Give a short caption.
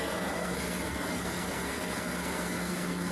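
A wok stove's burner blower fan running with a steady hum.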